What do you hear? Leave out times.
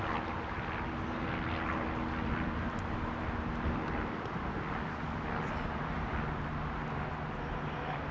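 A steady engine drone over a constant rushing noise.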